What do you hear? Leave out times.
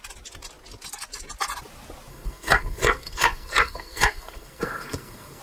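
Chef's knife slicing a carrot into strips on a wooden cutting board: a few light taps.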